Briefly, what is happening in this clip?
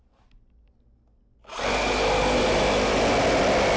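Makita XGT 40V first-generation (GRJ01) cordless reciprocating saw.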